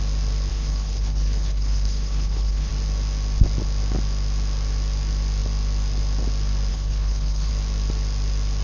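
Steady low mains hum with faint hiss from a videotape playing past the end of its recording, broken by a single sharp click about three and a half seconds in.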